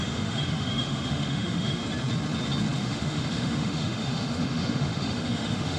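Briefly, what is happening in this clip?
Darshan 9000 4×4 combine harvester running while harvesting: a steady engine drone with a faint high whine.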